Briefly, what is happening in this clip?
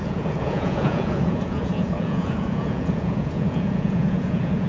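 A commuter train running at speed, heard from inside the carriage: a steady low rumble of wheels on rail with scattered clicks and knocks from the track.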